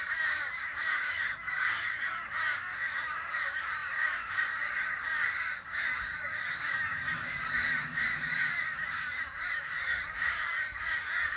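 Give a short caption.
A large group of crows cawing all at once, a continuous overlapping chorus of calls with no break.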